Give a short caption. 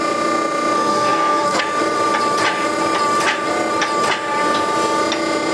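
Forging press running with a steady hum from its hydraulic pump while its flat dies squeeze a glowing steel billet, with sharp ticks and cracks throughout.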